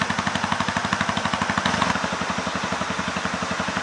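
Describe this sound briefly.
Kawasaki 250TR's air-cooled single-cylinder four-stroke engine, just fired up on the electric starter, idling with a rapid, even run of exhaust pulses and rising slightly a few times.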